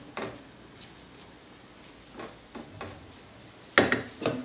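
Wooden spoon stirring onions in a frying pan, knocking and scraping against the pan: a few soft knocks, then two louder knocks close together about four seconds in.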